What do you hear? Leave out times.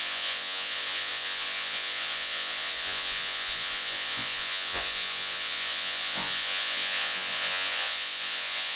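Small flour-coated fish deep-frying in a pot of hot oil: a steady, even sizzle.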